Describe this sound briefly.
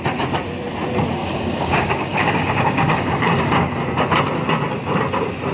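Caterpillar 320D excavator travelling on its steel crawler tracks: irregular clanks and knocks from the track links over the steady running of its diesel engine.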